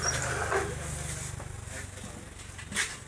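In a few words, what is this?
hand tools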